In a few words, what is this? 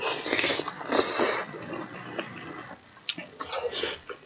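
eating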